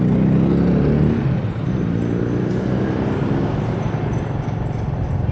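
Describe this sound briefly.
City street traffic heard from a moving vehicle: a steady low rumble of engines and road noise.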